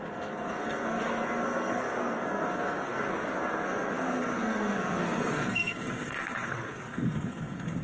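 Truck engine running, its pitch falling as it slows, then a short high squeal about six seconds in and a few low thumps near the end.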